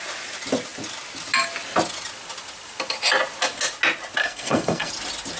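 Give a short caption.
Metal clanks and clinks as a new electric motor is lifted and wiggled into its mounting bracket on a pillar drill head, with a tapered punch through the pivot hole.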